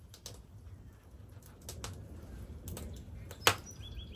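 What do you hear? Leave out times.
Low rolling thunder rumbling under scattered light crackles.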